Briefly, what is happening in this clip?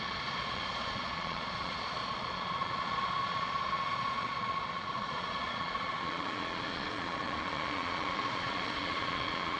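Jet engines of a B-52H Stratofortress, eight Pratt & Whitney TF33 turbofans, running on the ground: a steady high whine over a rushing hiss, shifting abruptly in pitch and level a few times.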